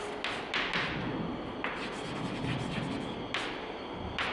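Chalk writing on a chalkboard: faint scraping strokes broken by about seven sharp taps as the chalk strikes the board.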